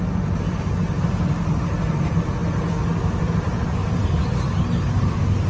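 A steady low mechanical hum, like a motor running, over outdoor background noise.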